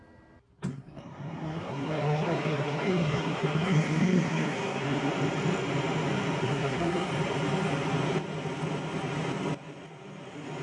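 Victor metal lathe starting up about half a second in and running, with a twist drill in the tailstock chuck boring into the end of a 30 mm round bar: the tapping hole for an M10 thread. The level builds over a second or so to a loud, steady machining noise and dips briefly twice near the end.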